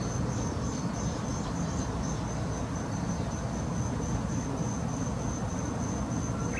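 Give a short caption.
A high insect trill runs steadily, pulsing evenly.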